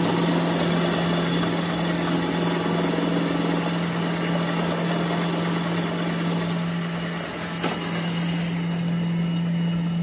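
Metal lathe running, its cutting tool turning a spinning metal plate: a steady motor hum under a dense cutting hiss. A knock comes about two thirds of the way in, and near the end the cutting hiss stops, leaving the hum and a few clicks.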